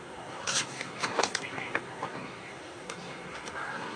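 Wet slurping and sucking as juicy watermelon is bitten into fast, with a few sharp slurps about a half and one and a half seconds in.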